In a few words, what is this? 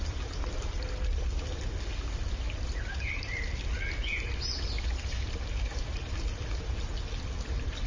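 waterfall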